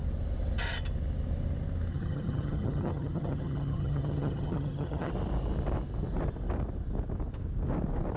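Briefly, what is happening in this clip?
Indian Springfield Dark Horse's Thunder Stroke 116 V-twin running steadily at cruising speed, with wind buffeting the microphone.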